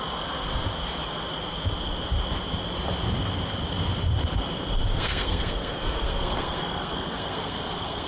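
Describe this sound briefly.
Steady low rumble of distant interstate truck traffic under a steady high-pitched drone.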